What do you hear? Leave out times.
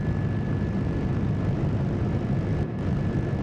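Helicopter engine and rotor heard from inside the cabin in flight: a steady, even rumble with a thin high whine held on one note.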